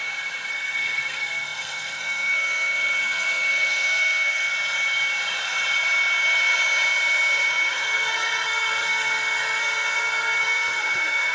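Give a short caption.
DM 50+ laser engraving machine running while it engraves a steel firearm receiver.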